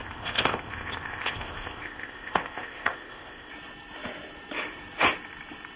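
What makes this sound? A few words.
handling noise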